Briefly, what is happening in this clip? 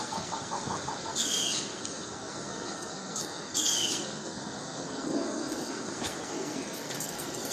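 Baby chicks peeping: several bursts of quick, high, falling chirps.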